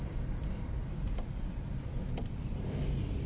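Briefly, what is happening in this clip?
Car engine and road noise from inside the cabin while driving.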